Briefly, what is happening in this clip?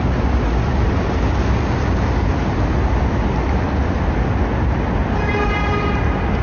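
A New York City Subway 7 train's R188 car running along the elevated track, heard from inside as a steady rumble.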